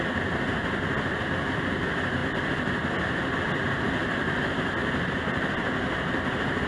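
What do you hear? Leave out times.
Steam-hauled train running along the line, heard from a car just behind the locomotive: a steady, dense running noise of the locomotive and its wheels on the rails, with no distinct beat.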